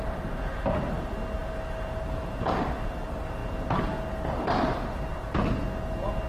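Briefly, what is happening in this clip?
Padel rally.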